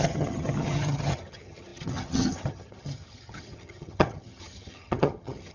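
Steel utility knife slicing through packing tape on a cardboard box, then cardboard flaps scraping and rustling as the box is opened, with a couple of sharp knocks near the end.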